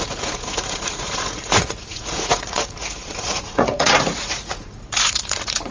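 Clear plastic bag crinkling as it is pulled off a mains socket outlet and its plastic bezel, with a few sharp plastic clicks among it, the loudest about four seconds in; it dies away near the end.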